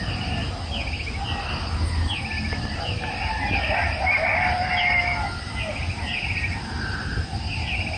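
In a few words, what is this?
birds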